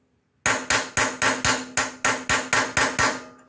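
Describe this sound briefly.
Hammer tapping a blunt steel punch that drives a loose valve guide back into its bore in the aluminum cylinder head of a Briggs and Stratton engine.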